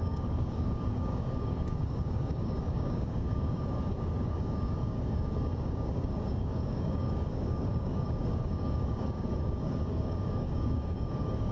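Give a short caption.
Cabin noise inside a Bombardier CRJ-900 regional jet on approach: a steady rush of airflow and the drone of its rear-mounted turbofan engines, with a thin, steady whine on top.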